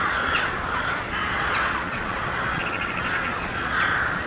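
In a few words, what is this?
animal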